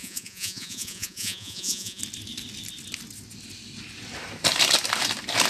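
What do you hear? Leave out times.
Thin plastic bag crinkling and rustling as flour is seasoned in it, with kitchen containers and utensils clinking and knocking as they are handled.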